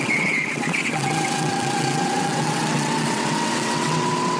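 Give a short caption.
Go-kart engine running hard while lapping a track, its pitch rising and falling with speed through the corners, over a steady rush of noise.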